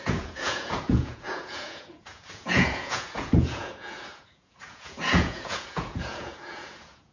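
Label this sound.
heavy breathing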